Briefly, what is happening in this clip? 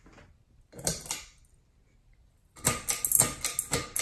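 Ceiling fan pull chains being worked.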